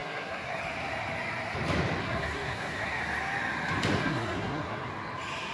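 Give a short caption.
Electric go-karts racing around an indoor track, their motors whining over tyre noise that echoes through the hall.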